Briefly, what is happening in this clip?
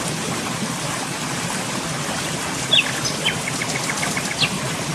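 Steady flow of running stream water.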